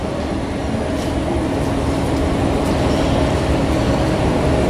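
Steady low rumble and hum of factory machinery, with a few faint steady tones running through it.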